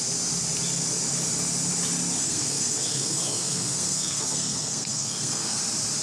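Steady, high insect chorus running without a break, with a faint click about five seconds in.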